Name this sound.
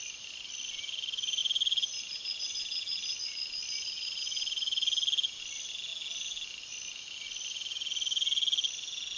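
cricket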